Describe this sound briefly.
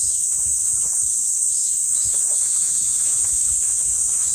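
Cicadas buzzing steadily and high-pitched, with faint sloshing of pool water as an Indian rhinoceros wades and lowers itself into it.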